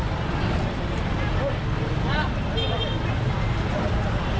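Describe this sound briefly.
Truck engines running steadily close by amid street traffic, with scattered voices in the background.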